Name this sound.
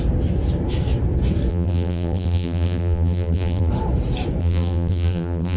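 rustling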